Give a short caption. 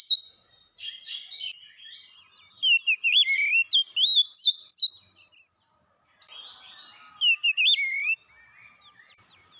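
Oriental magpie-robin (kacer) singing.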